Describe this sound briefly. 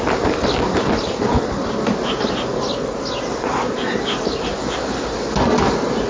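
Honeybees buzzing faintly over an opened hive, with small clicks and rustles of the hive being handled.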